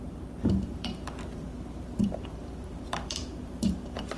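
Chunks of watermelon dropped by hand, one at a time, into a clear plastic Magic Bullet blender cup: a few soft thuds and light clicks about a second apart.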